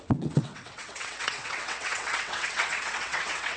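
A few knocks and bumps as the table microphone is handled and moved, then audience applause starting about half a second in.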